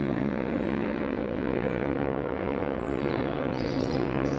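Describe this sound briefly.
AgustaWestland AW109 twin-turbine helicopter passing overhead.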